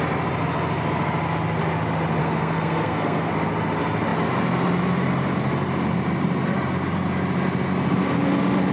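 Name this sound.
boat engine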